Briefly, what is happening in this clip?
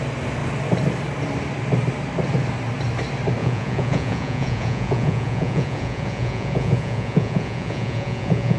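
A passenger train passing below on the main line, its wheels clattering rhythmically over the rail joints and points with a heavy low rumble.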